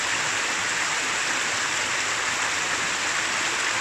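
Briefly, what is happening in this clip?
Shallow mountain river running over rocks and stones: a steady, even rush of water.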